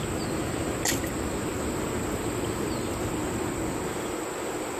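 Steady hum of honey bees crawling over an open hive frame held close, with a single brief click about a second in.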